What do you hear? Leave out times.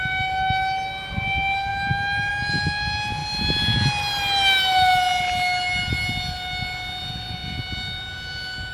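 Electric ducted fan of a Kyosho Tornado EDF model jet whining steadily in flight.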